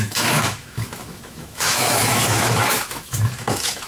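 A key dragged along the packing-tape seam of a cardboard box, slitting the tape: a short scratchy rip at the start, then a longer tearing rasp of about a second, followed by a couple of light knocks on the cardboard.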